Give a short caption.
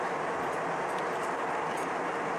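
Steady cabin noise of a jet airliner in cruise: an even rushing of engines and airflow with a faint steady hum underneath.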